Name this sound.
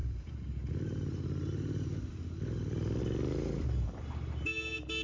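motorcycle engine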